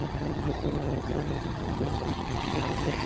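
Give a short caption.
GWR Class 165 diesel multiple unit arriving at a platform.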